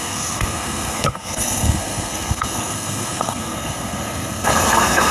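Cooking utensils clicking and knocking against cookware, four sharp clicks with the loudest about a second in, then about a second of scraping noise near the end.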